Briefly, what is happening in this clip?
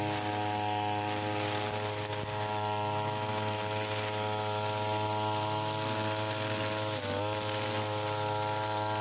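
Brushcutter's small engine running at high revs while cutting grass, dipping briefly in pitch a few times.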